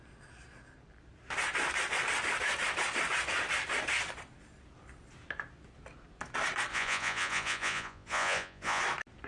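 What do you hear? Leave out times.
The cut rim of an aluminium cup is rubbed back and forth on an abrasive sheet to take off the burr.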